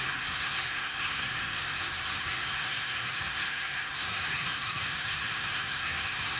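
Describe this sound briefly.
Loud, steady freefall wind rushing over a helmet-mounted action camera's microphone during a skydive.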